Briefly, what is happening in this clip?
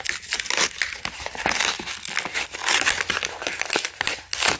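Clear plastic blister pack and its cardboard backing card being pulled and torn apart by hand to free a tube of glue.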